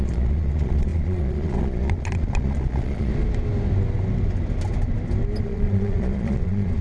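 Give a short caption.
Mazda MX-5 NB's 1.8-litre four-cylinder engine heard from inside the cabin, driven hard on a rally stage. Its pitch climbs under acceleration and drops back through braking and gear changes.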